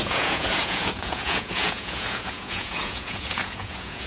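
Cordura seat-cover fabric rustling and scraping as it is pulled and worked down over a truck's rear seat cushion, with a few sharper swishes in the middle.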